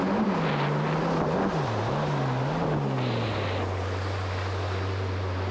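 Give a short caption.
A Kawasaki SX-R 1500 stand-up jet ski's inline-four engine running under throttle.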